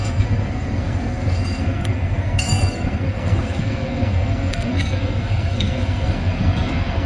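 Common rail injector test bench running with a steady mechanical hum. Several short, sharp clicks are scattered through it, a cluster of them about two and a half seconds in.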